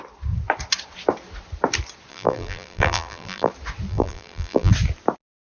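Slow, even footsteps on a stone floor, about two a second, each a sharp click with a low thud, stopping suddenly near the end.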